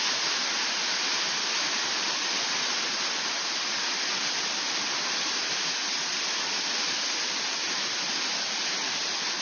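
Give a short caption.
Steady, unbroken rush of a waterfall: an even hiss of falling water that does not change in level.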